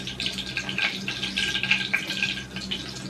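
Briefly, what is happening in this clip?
Vegetables deep-frying in hot oil: a steady sizzle thick with fine crackles, with a few sharp clicks of cooking chopsticks.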